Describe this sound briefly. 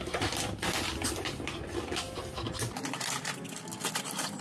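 Plastic zip-top bag of dried pet food being handled, crinkling and rattling in irregular clicks.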